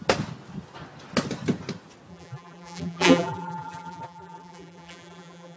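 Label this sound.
footsteps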